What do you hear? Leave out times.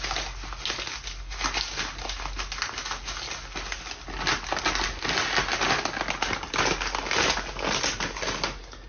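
Bag of bird seed crinkling and rustling as seed is added and worked together by hand.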